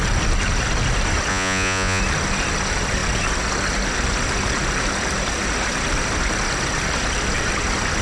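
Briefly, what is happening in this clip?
Fantasy forest ambience.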